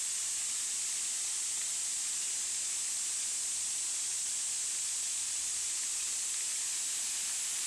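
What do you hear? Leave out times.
Fountain water jets spraying and falling back, a loud steady hiss heard close up from among the jets.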